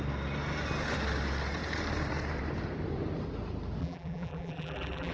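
Wind buffeting the microphone: a steady low rumble with a hiss over it, heavier in the first half and easing later on.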